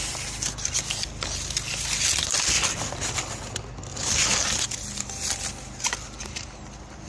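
Mango leaves and plastic plant tags rustling and crinkling as they brush against the phone, in irregular swells with a few sharp clicks.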